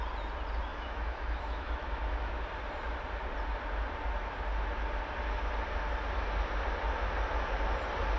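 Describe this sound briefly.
2M62K twin-section diesel locomotive working hard under load, its engines running with a steady drone and a faint hum in it, getting gradually louder as the train approaches. Heavy black exhaust shows the engines are under full power hauling a container train.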